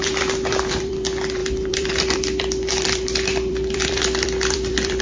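Packaging crinkling and rustling as jewelry is handled and unwrapped: a dense run of small irregular crackles with a sharper click about three seconds in, over a steady faint hum.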